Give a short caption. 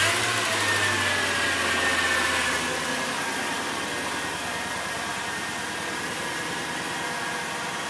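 Mercedes-AMG 5.4-litre "55" V8 started for the first time after an engine swap.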